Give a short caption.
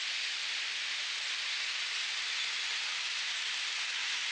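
HO scale model passenger train running on its track: a steady high whirring hiss from the locomotive's motor and the cars' wheels rolling on the rails, with a few faint clicks.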